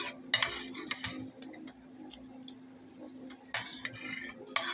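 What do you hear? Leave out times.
Metal spoon clinking and scraping against a small bowl during eating, with close-miked chewing and mouth noises.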